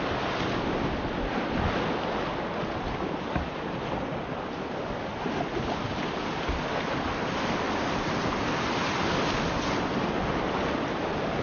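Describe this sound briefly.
Whitewater rapids rushing steadily around a kayak, heard close up from a camera on the boat.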